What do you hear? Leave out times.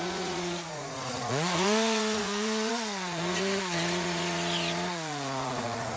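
Small carving chainsaw's two-stroke engine cutting into dead cedar wood.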